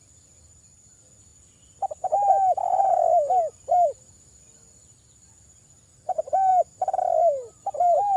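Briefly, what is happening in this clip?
Spotted dove cooing.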